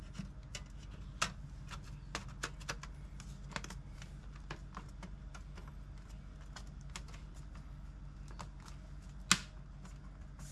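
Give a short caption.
Irregular small clicks and taps of hand tools and small laptop parts being handled, over a steady low hum.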